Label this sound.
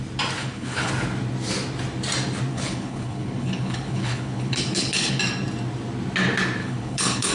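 hammer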